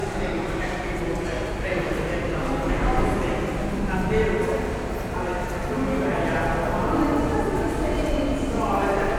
passage ambience, short walk
(SD702, DPA4060)
Prague-Prague, Czech Republic, 4 October 2012